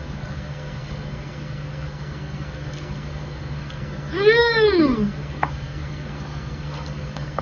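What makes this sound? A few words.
vocal call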